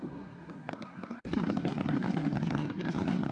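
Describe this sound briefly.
Aerial fireworks shells bursting in rapid succession, a dense run of bangs and crackling.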